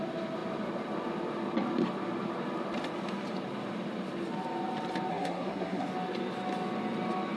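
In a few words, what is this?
table knock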